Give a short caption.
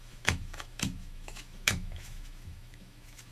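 Basketball trading cards being handled on a table: three light clicks.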